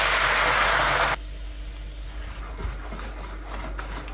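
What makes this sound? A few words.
frying pan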